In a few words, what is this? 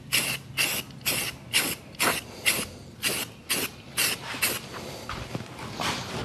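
spray paint can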